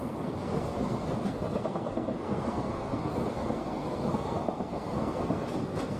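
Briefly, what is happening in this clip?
A freight train of container wagons behind an EH500 electric locomotive passing close by, its wheels clattering over the rail joints in a steady clickety-clack.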